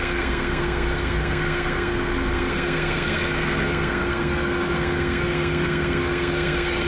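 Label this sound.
laser cutter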